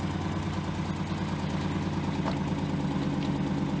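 392 Hemi (6.4-litre V8) exhaust idling steadily with an even, pulsing beat; no revving.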